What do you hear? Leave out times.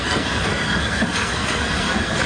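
Heritage railway train running on the rails: a steady rumble.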